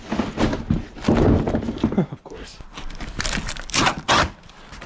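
A cardboard box of coiled sawmill bandsaw blades being handled and opened: a few dull knocks and scraping, rustling strokes, the loudest about one and a half, three and a half and four seconds in.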